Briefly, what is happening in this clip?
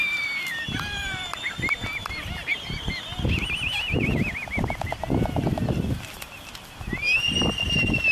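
Black-footed albatrosses in a courtship dance.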